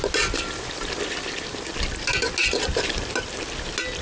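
A flat metal spatula scrapes and clicks against the sides of a metal handi as spiced mutton and potatoes are stirred. Under it runs a steady sizzle from masala that has cooked down nearly dry.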